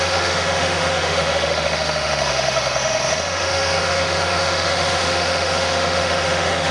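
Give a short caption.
Allis-Chalmers D-19 tractor engine running steadily under load while pulling a plow through the field.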